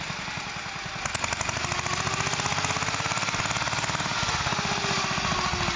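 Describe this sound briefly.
The JAP petrol engine of a 1947 Clifford MK1 walking tractor, running steadily under load while ploughing, with a rapid, even chatter of firing strokes.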